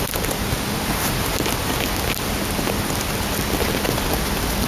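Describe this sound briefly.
Hamster nibbling and chewing a piece of food.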